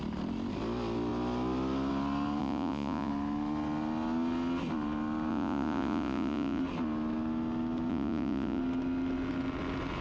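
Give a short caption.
Motorcycle engine pulling up through the gears.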